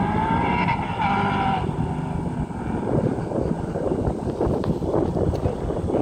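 Two modified V8 cars, a head-and-cam Camaro SS and a C5 Corvette Z06, accelerating hard from a distance in a race. The engine pitch climbs, drops at a gear change about half a second in, and climbs again, then settles into a steady distant engine drone.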